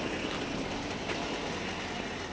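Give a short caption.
A small motorized hand cart running, a steady mechanical hum with scattered clicks and clatter from the steel pots and plastic buckets on its bed.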